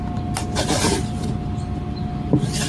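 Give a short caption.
Small clicks and rubbing of the plastic Treysit Sirometer as its rim is turned by hand to run its wire in and out.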